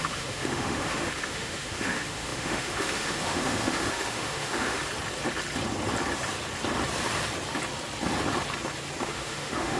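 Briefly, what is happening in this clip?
Water trickling and splashing.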